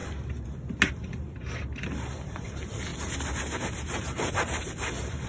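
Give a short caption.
Rubbing and scraping handling noise as a hand-held phone is shifted and brushed against hands or clothing.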